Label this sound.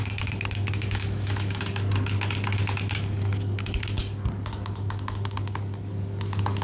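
tapping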